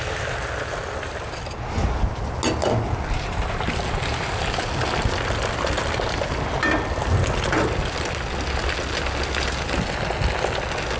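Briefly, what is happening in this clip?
Eggs frying and sizzling on a Blackstone flat-top gas griddle, with scattered sharp clicks of a metal spatula against the steel cooktop.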